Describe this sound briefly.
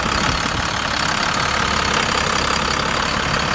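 Six-cylinder turbo diesel of a bucket truck running steadily, powering the hydraulics through the PTO as the boom is lowered.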